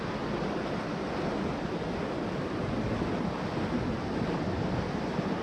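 Whitewater rapids of the Ocoee River churning around an inflatable raft: a steady, loud rush of water.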